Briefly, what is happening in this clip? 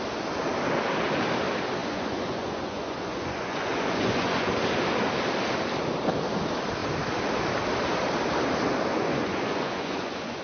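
Baltic Sea surf breaking and washing up a sandy beach.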